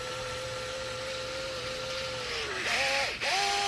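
Handheld power tool spinning a deep socket on the nut of a coilover shock's shaft: a steady motor whine that sags in pitch about three seconds in, cuts out for an instant, then runs again at a higher pitch.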